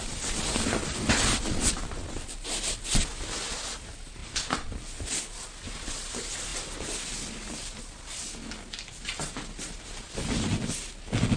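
Dry massage over clothing: irregular rustling of fabric and bedsheet as hands press and rub the body, with scattered soft knocks and a couple of sharper taps.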